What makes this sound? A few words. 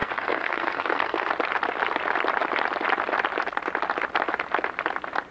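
applause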